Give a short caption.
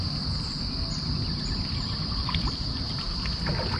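Steady, unbroken chorus of insects.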